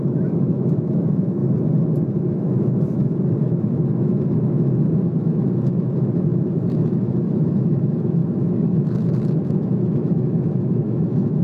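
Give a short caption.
Steady cabin noise of a jet airliner in cruise flight: the even drone of the engines and rushing air, heard from a window seat.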